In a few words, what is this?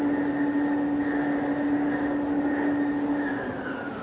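ship horn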